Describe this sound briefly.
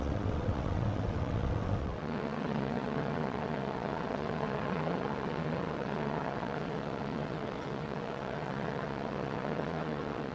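Street-scene audio of police vehicles running, a steady engine and traffic rumble.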